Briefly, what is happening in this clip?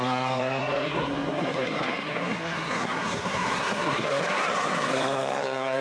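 Turbocharged four-cylinder rally cars at full throttle, the engine note climbing in steps through the gears with a sharp crack at each shift, several times.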